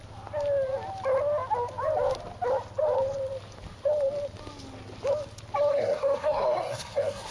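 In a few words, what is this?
beagle pack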